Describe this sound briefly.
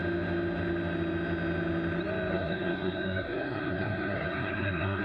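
Multirotor drone's electric motors and propellers whirring steadily, heard close up from the camera mounted on the drone.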